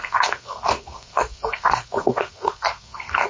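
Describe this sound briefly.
Close-miked chewing of a cream-filled kouign-amann pastry (amann chou), with many small wet mouth clicks and crunching of the caramelised pastry crust.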